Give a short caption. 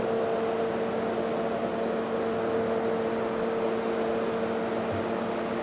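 A steady hum with a constant drone.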